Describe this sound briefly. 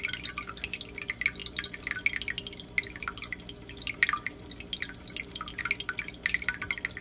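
Steady fast trickle and patter of dripping water over a constant low electrical hum.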